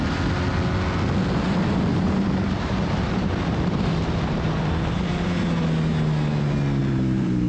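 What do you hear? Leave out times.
Sport motorcycle engine heard from on board while lapping a track.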